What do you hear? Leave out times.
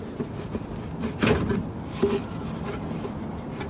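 Scattered clicks and knocks of plastic engine-bay parts being handled as the air intake duct is lifted out.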